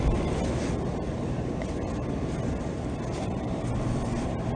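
Ruud Achiever heat pump outdoor units running in heat mode: a steady low hum with the even rush of the condenser fan.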